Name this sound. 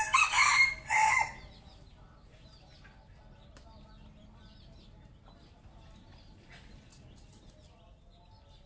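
rooster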